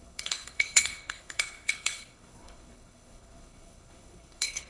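A metal spoon clinking and tapping against a saucepan as butter is worked off it into the pan: a quick run of ringing strikes in the first two seconds, and another brief clink near the end.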